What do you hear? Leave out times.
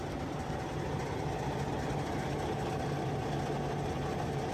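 Semi truck's diesel engine idling steadily.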